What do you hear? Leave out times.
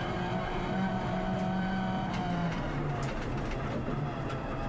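VW Polo rally car's engine heard from inside the stripped cabin at stage speed on a dirt stage.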